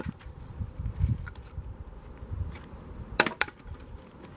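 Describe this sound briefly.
Hatchet chopping wood on a chopping block.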